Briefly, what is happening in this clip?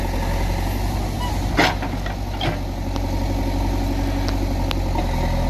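Old JCB 3DX backhoe loader's diesel engine running steadily as the backhoe digs soil, with a few sharp knocks from the working bucket and arm.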